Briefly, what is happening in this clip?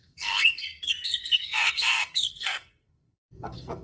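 Javan myna singing a varied run of harsh squawks, chirps and quick falling whistles, in several bursts with short pauses.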